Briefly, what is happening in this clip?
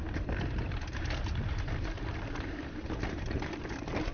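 Mountain bike rolling fast along dirt singletrack: a steady rumble of knobby tyres on dirt and wind noise, with many small knocks and rattles from the bike over bumps.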